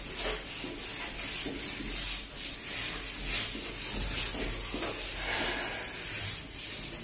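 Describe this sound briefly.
A cloth wiping marker ink off a whiteboard in repeated rubbing strokes, faint and continuous.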